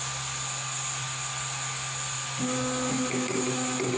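Steady hum and high whine from the cooling fans of an E3D Hemera extruder. About two and a half seconds in, the Hemera's extruder stepper motor starts a steady low whine as it feeds filament, with several sharp clicks over the next second or so.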